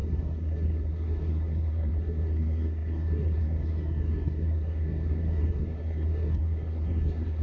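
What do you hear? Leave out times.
Cabin noise inside an Airbus A319 climbing after take-off: a steady low rumble of the jet engines and the air rushing past, with a few steady hum tones above it.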